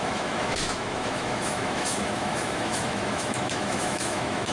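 Butter sizzling in a hot nonstick frying pan, a steady hiss. The spatula knocks sharply once about a second in, and scrapes and taps lightly against the pan near the end as the butter is stirred.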